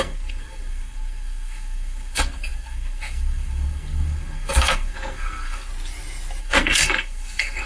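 Scattered small clicks and taps of a screwdriver and fingers on the plastic interior of an IBM ThinkPad 755c as the CMOS battery plug is pried loose, about five clicks with the sharpest near the end, over a low steady hum.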